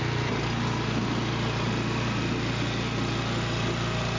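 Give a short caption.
BCS rear-tine tiller's small gasoline engine running steadily under load as the tines work the soil.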